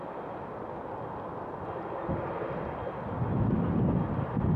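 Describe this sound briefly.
Low rushing rumble of strong wind buffeting the microphone beside a grass fire.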